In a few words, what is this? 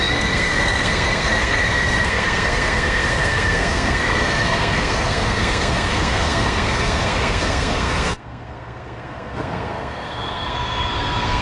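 train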